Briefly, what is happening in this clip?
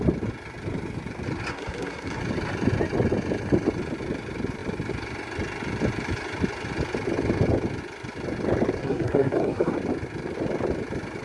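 Mahindra Arjun Novo 605 DI tractor's diesel engine running while it powers the backhoe's hydraulics as the bucket is lowered into the ground to dig; its level swells and dips.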